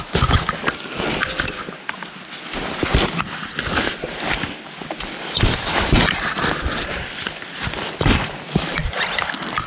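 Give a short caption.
A digging tool chopping into grass turf and soil to cut out a plug over a metal-detector target, giving irregular knocks and crunches.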